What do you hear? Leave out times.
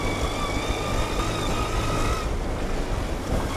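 Off-road buggy's engine running under throttle with a steady high whine, over a heavy rumble of wind and rough ground.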